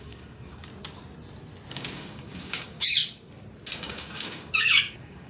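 Aviary birds fluttering their wings in four short bursts in the second half, over faint, repeated short chirps of small cage birds.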